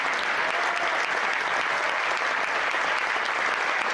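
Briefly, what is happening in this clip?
Audience applauding steadily, a dense mass of hands clapping, with a few voices calling out over it.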